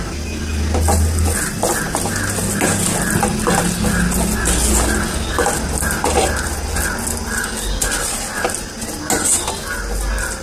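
A spoon scraping and clicking against a steel pan while thick semolina kesari is stirred, faint and irregular. A faint chirp repeats about three times a second behind it.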